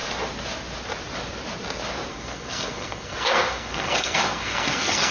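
A single knock about three seconds in, then a run of short scrapes and clicks, as a Honda CB750's front fork legs, with wheel and fender attached, are worked down out of the triple clamps.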